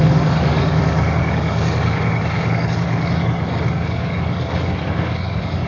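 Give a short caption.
Heavy truck diesel engines running loud as the trucks drive past.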